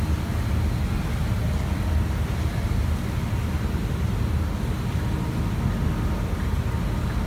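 Steady low rumble of a ship's engines as the vessel pulls away from the pier, with faint steady machinery tones above it.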